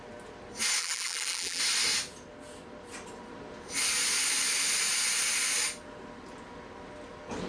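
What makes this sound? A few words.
air brake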